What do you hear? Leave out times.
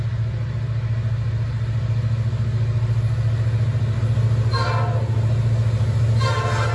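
Approaching diesel freight locomotives running with a steady low engine drone that grows louder as they near.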